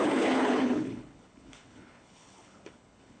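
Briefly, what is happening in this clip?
A resin statue set down on a table with one sharp knock.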